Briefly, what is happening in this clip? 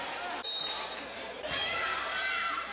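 A basketball being dribbled on a hardwood gym court under a continuous hum of many spectators' voices, echoing in a large hall.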